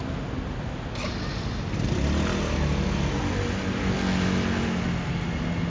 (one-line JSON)
{"title": "Ln., Yongheng Rd., Yonghe Dist. - Sell ice cream", "date": "2011-06-08 19:08:00", "description": "Sell ice cream\nZoom H4n+ Rode NT4", "latitude": "25.00", "longitude": "121.52", "altitude": "20", "timezone": "Asia/Taipei"}